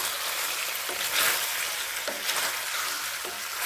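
Penne pasta in masala sauce sizzling in a metal kadai while a wooden spatula stirs it, with about five scraping strokes of the spatula against the pan.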